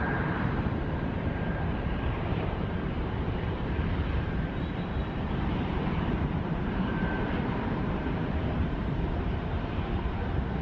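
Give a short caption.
Airbus A320 twin jet engines running at takeoff power during the takeoff roll: loud, steady jet noise with a faint whine, fading slightly as the aircraft moves off down the runway.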